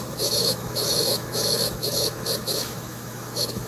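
Stylus nib scratching across a Galaxy Tab S7+ screen while writing by hand: a quick run of short, faint scratchy strokes, a pause, then two last strokes near the end.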